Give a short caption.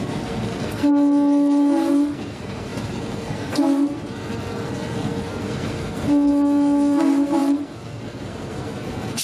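EMD GP9 diesel locomotive sounding its air horn in the grade-crossing pattern of long, long, short, long, heard from inside the cab. Each blast steps slightly up in pitch just before it ends. Under the horn the locomotive's diesel runs steadily with rail noise as it approaches the crossing.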